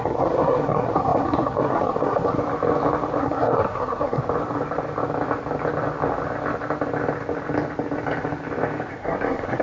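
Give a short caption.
Water pouring in a steady stream from a kettle into a cast-iron teapot, splashing onto the loose tea leaves inside.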